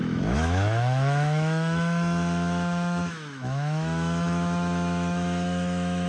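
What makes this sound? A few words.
brush cutter engine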